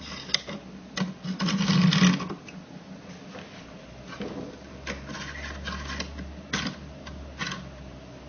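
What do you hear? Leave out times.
Small wooden drawers and doors of a jewelry armoire being slid open and shut by hand: irregular wood-on-wood scraping with sharp knocks and clicks as they stop or close.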